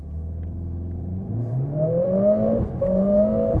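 Mercedes-AMG CLA 45 S's turbocharged 2.0-litre four-cylinder under full-throttle acceleration from low speed in Sport Plus mode, heard from inside the cabin with its sound module active. The engine note holds low for a moment, then climbs steadily, breaking briefly at two quick automatic upshifts about three quarters of the way through and near the end, and keeps rising and getting louder.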